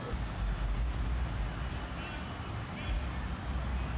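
Busy city street traffic: the engines of a minibus taxi and motorcycles run close by, under a steady wash of road noise, with a deep rumble setting in shortly after the start.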